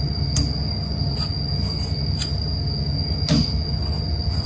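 Kitchen cleaver slicing a tomato held in the hand over a wooden cutting board: a few light clicks about a second apart, and one sharper knock about three seconds in.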